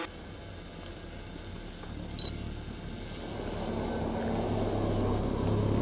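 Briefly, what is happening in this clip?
Cars driving past on a road.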